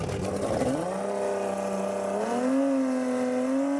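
Outboard motor driving a large water pump revs up. After a rough, noisy first second its pitch climbs into a steady high whine, stepping higher twice more.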